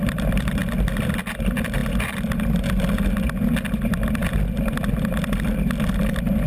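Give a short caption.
Wind buffeting a GoPro microphone and a mountain bike's tyres rumbling and rattling over a rough dirt trail on a fast downhill run: a steady, loud rush of noise.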